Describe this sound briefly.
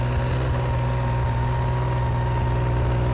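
1982 Honda CBX's air-cooled inline six-cylinder engine idling steadily, a new-old-stock engine run for the first time after 32 years in storage.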